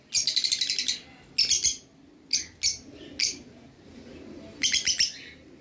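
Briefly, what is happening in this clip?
A small flock of caged Fischer's lovebirds calling.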